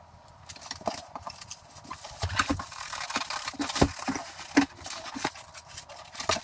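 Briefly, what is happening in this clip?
A cardboard box holding a glass bowl set being opened and unpacked by hand: packaging rustling and scraping.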